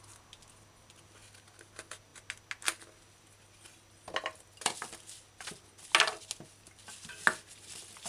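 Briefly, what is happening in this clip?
Kitchen knife prying and scraping coconut meat away from the hard shell of a dry coconut: irregular sharp clicks and knocks of the blade against shell and meat, with pieces set down against a stainless steel pot.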